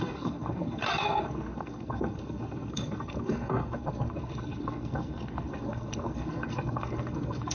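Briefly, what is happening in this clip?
Pot of soup boiling with a steady bubbling, broken by several sharp clinks and knocks of kitchen things being handled.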